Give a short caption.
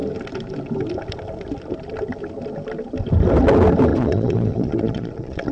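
Scuba diver's exhaled breath bursting out through a regulator as bubbles, heard from underwater.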